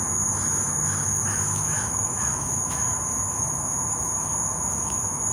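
Steady high-pitched trilling of crickets, with a faint low hum beneath it.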